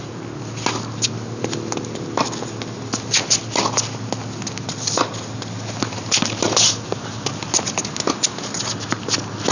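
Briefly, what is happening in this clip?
Tennis balls being hit back and forth: sharp pops of racquet strings striking the ball and the ball bouncing on a hard court, at irregular intervals, with lighter footstep scuffs between.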